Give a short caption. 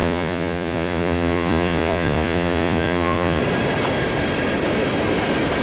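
Loaded freight cars (covered hoppers, boxcars, tank cars) rolling past close by: a steady din of steel wheels on rail, with clickety-clack as the trucks cross the rail joints.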